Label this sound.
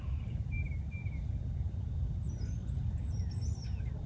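bird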